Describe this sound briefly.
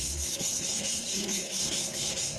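Steel cleaver blade being stroked rapidly back and forth on a slurried 400-grit water stone.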